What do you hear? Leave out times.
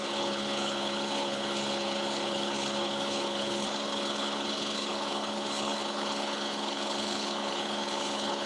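Small electric coolant pump running steadily, circulating hot antifreeze through a leaking radiator that is being sealed with stop leak. A steady hum whose tone shifts slightly a few times.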